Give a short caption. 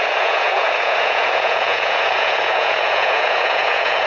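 Steady static hiss from a Midland weather radio's small speaker, tuned to the 162.525 MHz NOAA Weather Radio channel.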